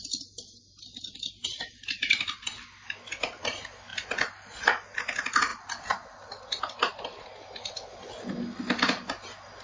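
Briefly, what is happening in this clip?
Two metal spatulas chopping and scraping rolled-ice-cream base on a stainless-steel cold plate: quick, irregular clicks and taps of metal on metal, with scraping strokes between them as the mixture is worked and spread while it freezes.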